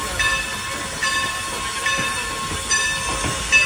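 Norfolk & Western 4-8-0 steam locomotive No. 475 standing with steam up: a steady whine and hiss, with a pitched pulse that repeats about every 0.8 seconds.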